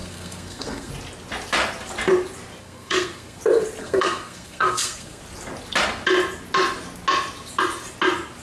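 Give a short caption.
A wooden spoon scraping and knocking inside a stainless steel pot as macaroni and cheese is worked out into a glass baking dish: a long string of separate knocks.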